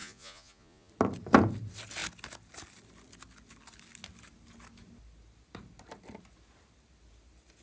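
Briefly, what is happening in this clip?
Hands squeezing, stretching and pulling apart glossy slime: sticky crackling, popping and tearing sounds that come in irregular runs.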